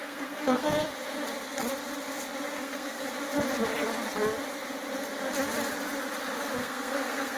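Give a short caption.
Honeybee colony buzzing steadily over an open hive full of bees. A few sharp knocks and scrapes of a metal hive tool on the wooden frames cut through it.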